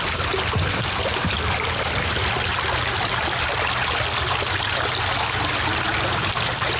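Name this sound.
stream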